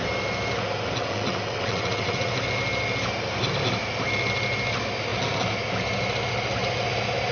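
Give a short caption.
Aurora I3 3D printer running a print: its stepper motors sing in short high tones that start and stop as the print head moves, over a steady fan hum.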